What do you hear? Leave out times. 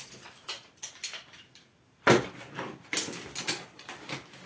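Decathlon Quechua MH500 folding low chair being packed away by hand: its fabric rustles and crinkles as it is folded and rolled around the poles.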